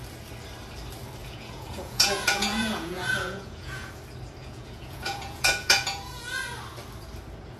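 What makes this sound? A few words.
sizzling oil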